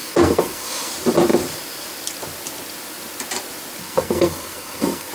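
Scattered small knocks and clicks of a screwdriver and screw being handled against a 1:8 scale model's ladder frame on a cutting mat while a screw is set in place. A handful of separate taps, the loudest about half a second in and just before the end.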